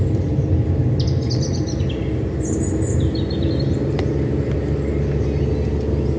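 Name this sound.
bird chirps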